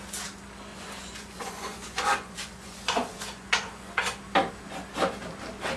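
Light, irregular knocks and clicks of wood being handled and set down, about a dozen over several seconds, with a faint steady hum underneath.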